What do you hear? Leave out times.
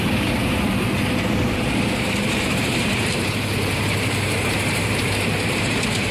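Claas Mercator 75 combine harvester running steadily while cutting winter barley, heard from inside the cab: a constant diesel engine drone mixed with the clatter of the threshing and cutting machinery.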